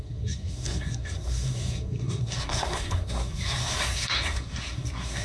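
A hardcover picture book being handled and opened: paper and cover rustling and rubbing, with one sharp click about four seconds in.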